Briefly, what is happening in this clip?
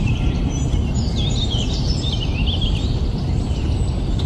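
Small birds chirping and trilling in clusters of quick high notes and falling sweeps, over a steady low rumble of outdoor background noise.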